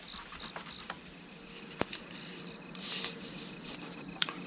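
Insects chirping steadily and faintly, with a sharp click a little over one and a half seconds in and a smaller click near the end.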